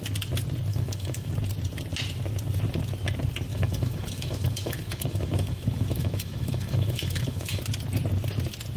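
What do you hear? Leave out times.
Burning logs in a wood fire crackling, with frequent small snaps over a low steady rumble.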